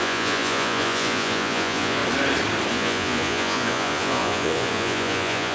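Model trains running on a layout's metal track: a steady clattering rattle of small wheels on rail joints and whirring mechanisms.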